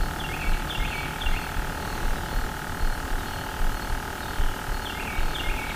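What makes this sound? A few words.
bird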